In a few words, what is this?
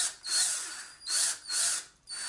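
cordless drill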